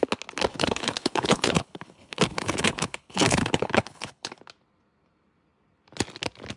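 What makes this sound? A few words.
plastic bag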